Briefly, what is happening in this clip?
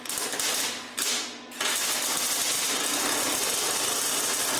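MIG welder arc crackling as holes in the steel body of a 1943 Willys MB are welded shut. It comes as a run of short bursts.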